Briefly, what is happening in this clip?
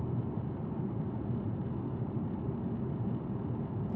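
Jet airliner cabin noise in flight: the steady drone of the engines and rushing air, deep and even.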